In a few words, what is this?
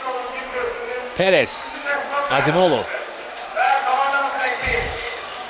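male voice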